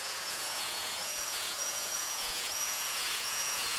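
Festool Domino joiner running and plunging its cutter into the end of an ash table leg to cut mortises. Its high motor whine dips in pitch several times as the cutter bites and then recovers. A dust extractor runs steadily underneath.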